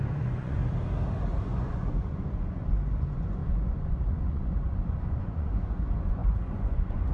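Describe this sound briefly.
Steady low rumble of a car's engine and tyres on the road, heard from inside the moving car.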